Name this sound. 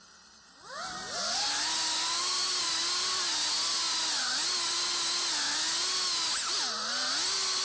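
drone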